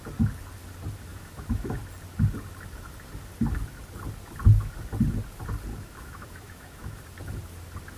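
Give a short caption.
Small waves slapping against a fibreglass bass boat's hull, carried through the deck-mounted camera as irregular low knocks, over the steady hum of the bow-mounted electric trolling motor.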